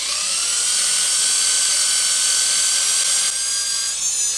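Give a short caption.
Angle drill's motor whining as a 2-inch 80-grit sanding disc sands the inside of a wooden canister turning on the lathe.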